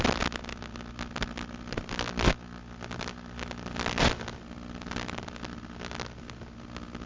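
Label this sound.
multirotor drone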